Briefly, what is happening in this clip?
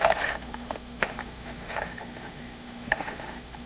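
Small dachshunds playing at close range: irregular short taps and scuffles over a faint steady hum.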